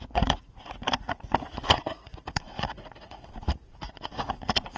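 Camera handling noise: irregular crackling, scraping and small knocks as the camera rubs against a jacket while it is being turned around.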